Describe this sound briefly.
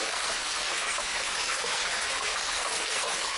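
Small stream of water flowing steadily, an even, unbroken sound of running water that sits mostly in the higher pitches.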